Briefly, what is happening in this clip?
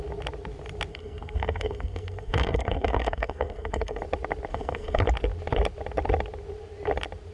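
Rumble, rubbing and knocks of an action camera being carried by hand or on the body, with a steady hum underneath and sharper thumps a few times.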